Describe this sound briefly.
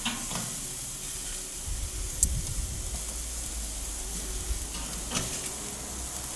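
Rump steaks sizzling faintly on a charcoal grill while metal tongs turn them, with sharp clicks of the tongs against the steel grate.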